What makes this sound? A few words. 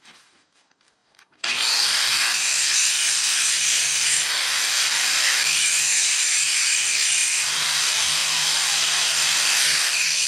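angle grinder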